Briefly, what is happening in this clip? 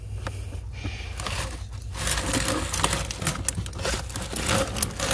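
Cabin air filter being pulled out of its plastic housing behind the glove box.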